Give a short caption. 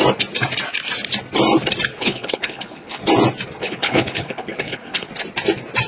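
Close-up eating sounds.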